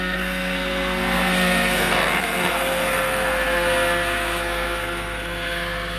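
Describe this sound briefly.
Electric Bo 105 superscale 800 model helicopter in flight, its Hacker electric motor and about 1.5 m main rotor giving a steady humming whine.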